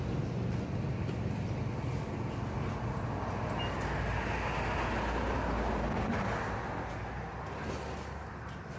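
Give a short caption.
Motor vehicle engine running with a steady low hum.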